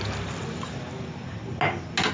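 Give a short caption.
Hot water poured in a steady stream into a wide pan of shredded chicken for soup broth.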